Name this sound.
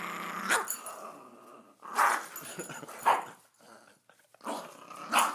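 dog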